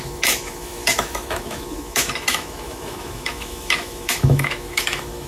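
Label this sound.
bubbles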